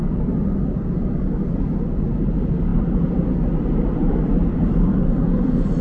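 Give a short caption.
Seoul Subway Line 2 train (new-type car) running, heard from inside the carriage: a steady low rumble that grows a little louder.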